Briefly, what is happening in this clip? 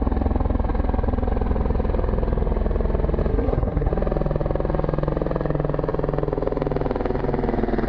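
Light helicopter flying low overhead.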